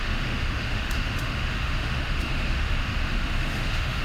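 Steady low rumble with an even hiss over it: background room noise with no distinct event.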